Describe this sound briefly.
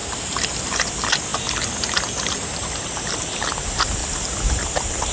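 A dog eating wet seaweed soup from a dish.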